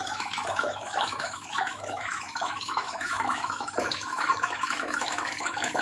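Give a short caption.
Water splashing and trickling steadily down a small homemade tiered tabletop waterfall of stacked basins.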